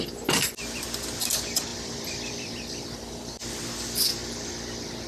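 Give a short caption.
A few sharp clicks from hand tools and hardware as a rope is worked with linesman's pliers.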